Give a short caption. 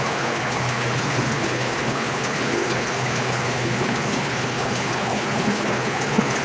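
Steady mechanical hum with a hiss over it, unchanging throughout, like a running motor or appliance.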